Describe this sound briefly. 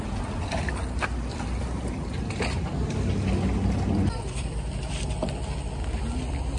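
Outdoor lakeside ambience: a steady low rumble with a few light clicks.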